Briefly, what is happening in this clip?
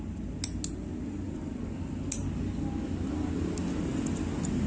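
A few sharp light clicks of metal tweezers touching the lamp's circuit board, over a low steady rumble.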